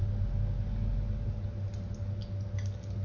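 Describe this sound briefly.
Four batter-coated potato bondas (batata vada) deep-frying in hot oil.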